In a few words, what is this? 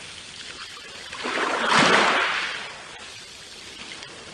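sea waves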